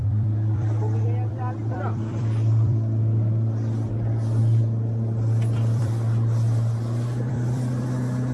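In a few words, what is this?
boat motor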